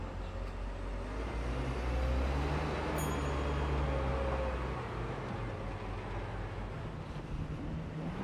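Diesel engine of a Case 821F wheel loader running as the machine drives over the paving, a steady low drone that eases about halfway through as the loader moves off.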